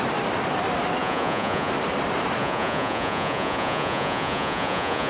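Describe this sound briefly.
Sea waves washing steadily on the shore, a smooth, even rush that slowly gets quieter.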